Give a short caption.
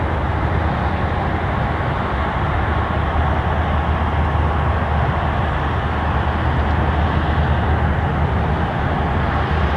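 Steady engine drone with a strong low hum over general airport noise.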